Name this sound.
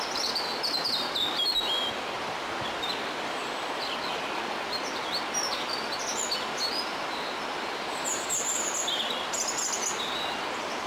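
songbird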